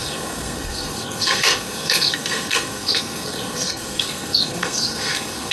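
Scattered light clicks and knocks of tools and timber being handled on a workbench, the sharpest a little under two seconds in, with small birds chirping faintly in between.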